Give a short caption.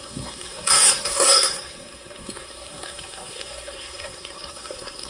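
Cauliflower and potato curry simmering in an open wok, a steady crackle of small bubbles bursting.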